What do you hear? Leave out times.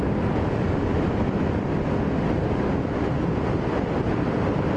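Kawasaki Z900RS inline-four engine running steadily at highway cruising speed, with wind rushing over the helmet-mounted microphone.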